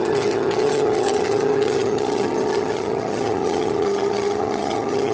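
Rotary floor scrubbing machine's electric motor running with the pad drive plate spinning freely, a steady even hum, on a freshly replaced bearing that now runs properly. It cuts off suddenly near the end.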